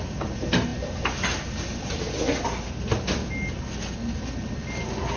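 Bakery work noise: a steady low hum from the exhaust ventilation, with scattered knocks and clatter from trays and tools at the oven.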